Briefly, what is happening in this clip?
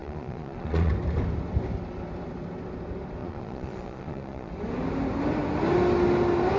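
Peterbilt Labrie Automizer side-loader garbage truck running with a steady whine.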